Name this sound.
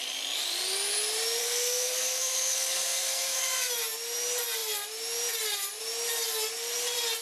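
angle grinder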